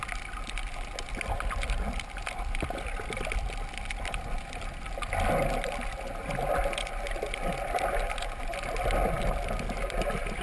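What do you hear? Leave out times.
Underwater water noise picked up by a GoPro in its waterproof housing while snorkeling: an uneven rush that swells and fades.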